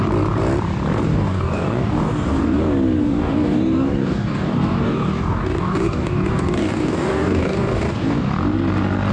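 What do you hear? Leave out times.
Off-road dirt bike engine heard close up from the rider's own bike, revving up and easing off over and over as the throttle is worked over rough trail.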